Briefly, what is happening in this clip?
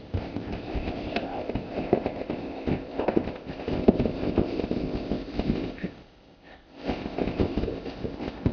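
Plastic air-pillow packaging and bubble wrap crinkling and crackling with sharp snaps as a Jack Russell terrier bites, shakes and paws at it. The racket comes in bursts, with two short lulls.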